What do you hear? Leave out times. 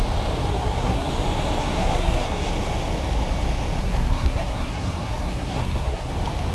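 Wind buffeting the microphone: a steady low rumble with no clear events.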